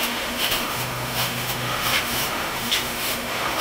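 About half a dozen faint, short rustles of a small hairbrush stroking through hair, over a low steady hum.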